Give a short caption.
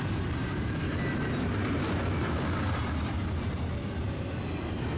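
Union Pacific freight train's cars rolling past at speed, a steady loud rumble of wheels on rail with a thin wheel squeal drifting in and out.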